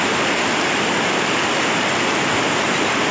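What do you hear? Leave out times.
Whitewater rapids of the Sarapiqui River rushing loudly and steadily.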